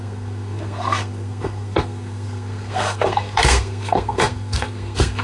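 Clicks and knocks of parts and tools being handled while a seized garden multi tool is taken apart, over a steady low hum. There is one sharp knock about two seconds in, then a busier run of clatter in the second half.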